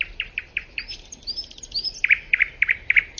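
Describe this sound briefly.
Songbird singing.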